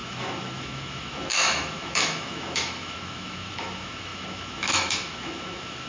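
Sharp wooden clicks and knocks from a laser-cut wooden laptop stand being handled and set back down on a table: the loudest about a second in, two smaller ones soon after, and a quick pair near the end.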